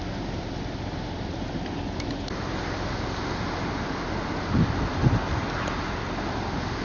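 Strong blizzard wind blowing steadily through snow-covered trees, with two brief low buffets of wind on the microphone about five seconds in.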